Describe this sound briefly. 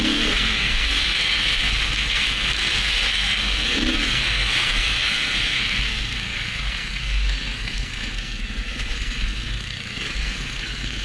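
Dirt bike engine running under load as the bike rides along a muddy trail.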